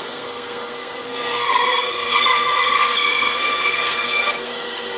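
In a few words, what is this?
band saw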